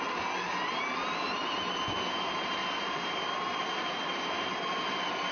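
Allett Stirling battery-powered cylinder (reel) mower running at full speed: a steady electric-motor whine with a higher tone that rises over the first second or so as it comes up to speed and then holds, over the whirring hiss of the reel cutting grass.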